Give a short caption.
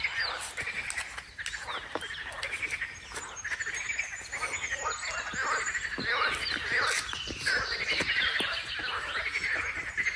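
Frogs croaking in a chorus, many short calls overlapping without a break.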